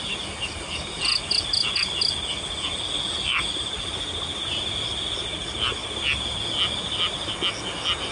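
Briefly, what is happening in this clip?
Night chorus of crickets and frogs.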